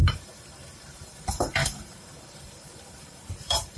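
Plastic spatula and glass mixing bowls knocking and clinking while flour is scooped and tipped into the dough: a heavy knock just after the start, a few quick taps about one and a half seconds in, and one sharp clink near the end.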